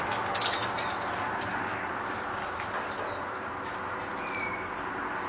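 Small aviary finches and waxbills giving short, high, falling chirps about every two seconds, with a few softer calls between them and a brief flutter of wings about half a second in.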